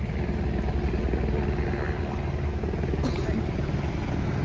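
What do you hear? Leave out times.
Engines of race-convoy motorcycles and cars running steadily as they pass, with spectators' voices over them.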